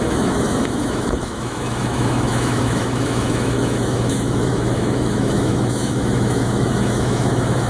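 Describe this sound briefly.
Steady machine noise: a motor hums at a constant pitch under a rushing sound.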